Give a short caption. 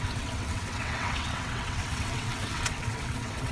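Fish pieces in a thick tomato-chili masala sizzling steadily in a pan as a perforated steel spatula stirs through them.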